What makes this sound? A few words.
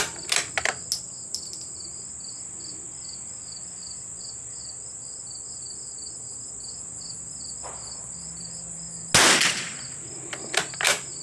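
rifle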